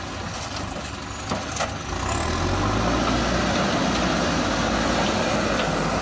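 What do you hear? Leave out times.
JCB 3DX backhoe loader's diesel engine running under load as it works the front loader, revving up and easing back several times.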